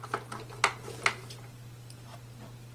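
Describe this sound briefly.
Scattered small clicks, taps and rustling of hands working electrical wires and hand tools (wire strippers, pliers) at a wiring board.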